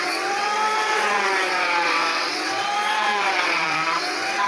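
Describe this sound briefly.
Electric hand planer shaving a wooden door plank.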